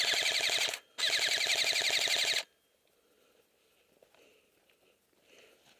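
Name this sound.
airsoft gun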